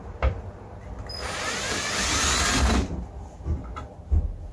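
Cordless electric screwdriver spinning for about a second and a half midway, backing a screw out of an LCD TV's metal chassis during disassembly. A few light clicks and knocks of parts and tools being handled come before and after it.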